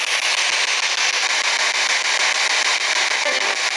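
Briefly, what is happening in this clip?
Spirit box radio sweeping through stations: a steady wash of loud static, with brief snatches of voice-like sound breaking through a few times.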